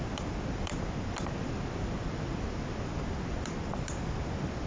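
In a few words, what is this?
camera handling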